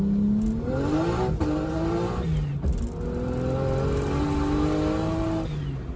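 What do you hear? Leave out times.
Toyota Soarer's 1JZ straight-six under hard acceleration, heard inside the cabin.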